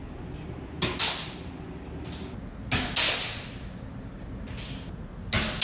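Three shots from an airsoft precision target pistol, a couple of seconds apart. Each is a sharp crack, followed a fraction of a second later by a louder clack with a short ring as the BB strikes a small silhouette target on its stand.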